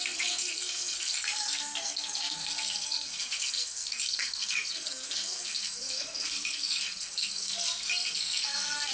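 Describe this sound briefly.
Rolled pork chop morcon frying in hot oil in a pan, a steady sizzle throughout.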